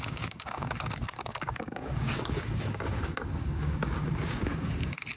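Handling noise from the camera being moved: its microphone rubbing and scraping against clothing, with many small knocks and a rough rumble.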